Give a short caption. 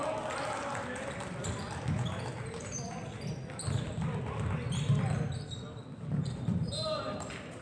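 A basketball being dribbled on a hardwood gym floor during a game, under the voices of players and spectators, echoing in a large gym.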